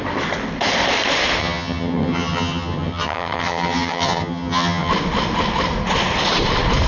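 Footsteps scuffing on gritty concrete and rustling gear, with several dull thuds.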